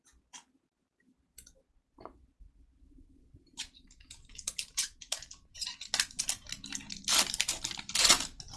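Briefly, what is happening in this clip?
Trading cards being handled: a few light clicks.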